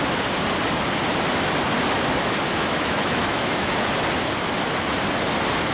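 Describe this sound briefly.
Floodwater of the South Esk River rushing over rocks and rapids: a loud, steady rush of churning white water, the river swollen and in flood.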